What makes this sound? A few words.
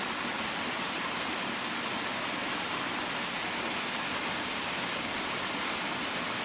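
water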